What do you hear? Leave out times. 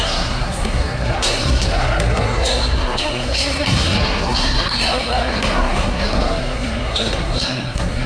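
Indoor basketball game in a gym: the ball dribbling and sneakers squeaking on the hardwood over steady crowd chatter in a large, echoing hall.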